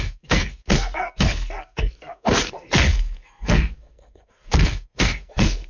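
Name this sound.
handling noise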